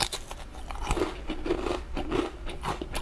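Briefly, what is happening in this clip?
Crisp caramel biscuits being bitten and chewed: dense, irregular crunching throughout.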